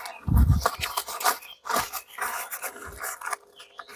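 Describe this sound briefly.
Newspaper wrapping slit with a knife and pulled open: paper crinkling and tearing in irregular bursts.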